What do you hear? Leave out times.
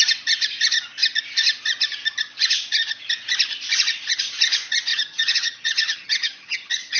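Cockatiels mating, giving a rapid, unbroken stream of short, high-pitched squawks and chirps.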